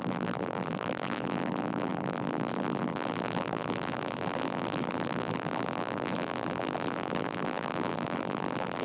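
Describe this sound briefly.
Wind and water rushing past with a steady low engine hum underneath.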